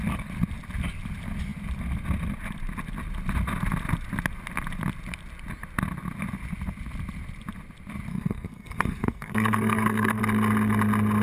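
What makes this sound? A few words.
outboard motor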